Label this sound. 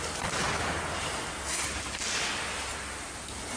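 hand slaps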